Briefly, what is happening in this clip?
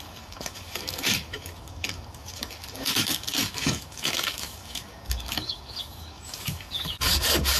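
Hand saw cutting through a dry wooden branch in quick, even strokes.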